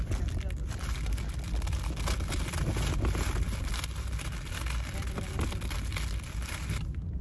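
Steady noise of a moving car heard from inside: a strong low rumble with a hiss over it that drops away about six and a half seconds in.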